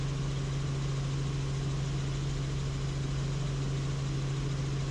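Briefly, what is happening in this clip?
Helicopter in flight: a loud, steady drone of engine and rotors, with a strong low hum that holds one pitch throughout.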